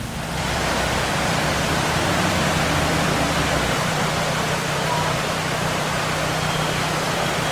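Steady rushing hiss of a fast-flowing, rocky stream, with the low, even hum of a Land Rover engine running underneath.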